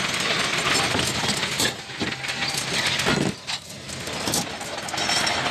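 Construction work on roof formwork: a handful of sharp knocks and metallic clanks over a steady background noise, the heaviest about halfway through.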